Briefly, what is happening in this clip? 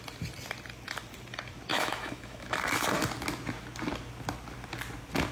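Foil wrapper of a Panini NBA Hoops Premium Stock trading-card pack crinkling as it is torn open by gloved hands.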